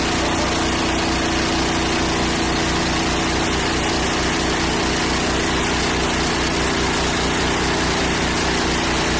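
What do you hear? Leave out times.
Engine of a ride-on laser screed machine running steadily at an even speed while its screed head levels wet concrete.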